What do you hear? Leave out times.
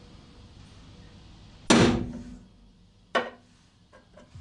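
Spring-loaded automatic center punch snapping against the car's sheet-steel body panel: one sharp crack with a short metallic ring.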